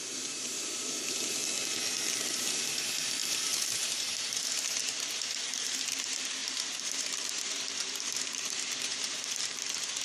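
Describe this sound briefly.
N-scale model passenger trains rolling past on the rails: a steady hiss of metal wheels on track with fine rapid clicking.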